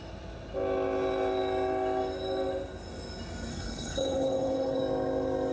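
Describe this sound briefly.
Norfolk Southern diesel locomotive's air horn sounding a chord in seven blasts for a grade crossing, the later blasts longer and louder as the train approaches.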